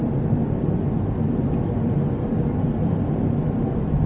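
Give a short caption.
Steady airliner cabin noise at cruise, heard from a window seat beside the wing-mounted turbofan: an even, mostly low rumble and hiss of engine and airflow, with a few faint clicks.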